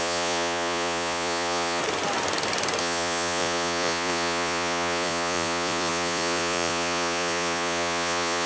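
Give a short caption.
Surf and rushing water, with the engine of a wooden fishing boat running as it passes close through the channel.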